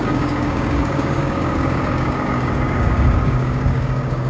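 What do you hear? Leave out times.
New Holland T7.210 tractor's six-cylinder diesel engine idling steadily.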